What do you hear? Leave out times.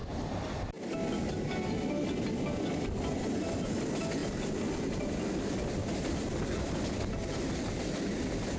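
Passenger train running at speed.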